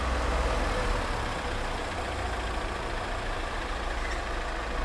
Underground carpark atmosphere underneath the Kaunas bus station. Cars driving around, a radio, and other sounds. Recorded with ZOOM H5.